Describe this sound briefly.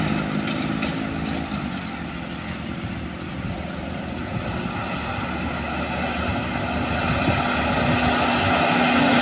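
Trucks and motorcycles passing close by on a road.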